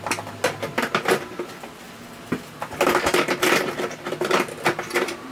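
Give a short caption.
Black plastic storage box being handled as its hinged lid is worked.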